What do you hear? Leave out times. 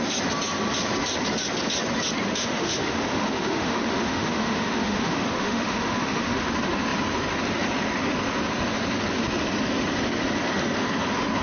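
Miniature ride-on live-steam train running along its track: the steady noise of the locomotive and cars, with a thin steady squeal that wavers slightly in pitch.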